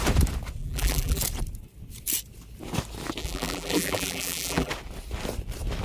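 Canvas swag and carry bag being handled: heavy fabric rustling and dragging, with scattered knocks and thumps as the rolled swag is pulled from its bag and set down, and one sharp knock about four and a half seconds in.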